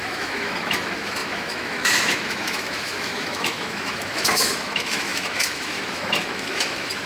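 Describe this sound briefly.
Six-track liquid sachet packing machine running: a steady mechanical clatter with sharp clicks now and then, a few of them louder.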